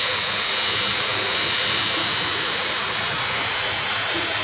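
Permanent-makeup tattoo pen running at the eyebrow, a faint, steady high-pitched buzz.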